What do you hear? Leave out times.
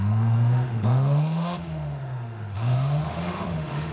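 Competition saloon car engine revving hard on a grass slalom course. The pitch rises and falls over and over as the driver accelerates and lifts between gates.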